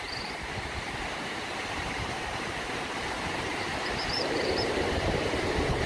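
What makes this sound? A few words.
ocean waves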